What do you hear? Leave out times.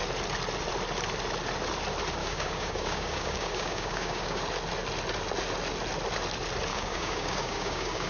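Water gushing from a large-diameter water-truck hose into a swimming pool, a steady rush and splash, with a steady low hum underneath.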